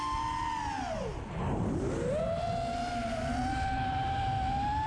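Racing quadcopter's brushless motors and propellers whining, over a low rush of wind noise. About a second in the whine drops sharply in pitch, then climbs back up and holds high.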